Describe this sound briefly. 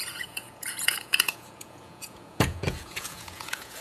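Irregular scraping, rubbing and handling noises of hands working a zippered soft lens case and a camera lens with its plastic caps.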